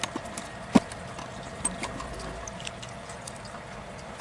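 Scattered small clicks and taps as the screws holding a graphics card's heatsink are tightened and the card is handled, with one sharper click about a second in, over a steady low background hum.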